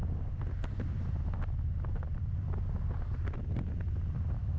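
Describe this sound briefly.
Heavy wind buffeting the microphone of a touring motorcycle riding at road speed, over a steady low rumble that does not let up.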